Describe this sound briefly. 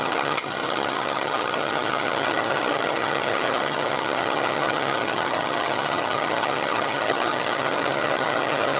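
Heavy truck's diesel engine idling with its air compressor running, building air pressure back up in the air brake system toward the 100 psi pressure protection valve setting.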